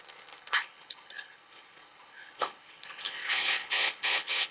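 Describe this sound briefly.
Cordless drill-driver driving screws into wood.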